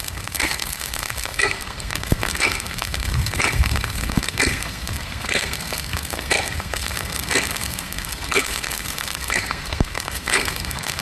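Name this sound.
clock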